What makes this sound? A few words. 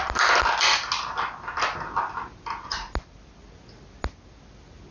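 plastic packaging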